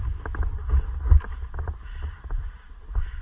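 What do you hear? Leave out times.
Movement noise from a body-mounted GoPro as the player walks and shifts position: irregular low thumps of footsteps and camera jostling, with short clicks and rustles of gear and the rifle replica.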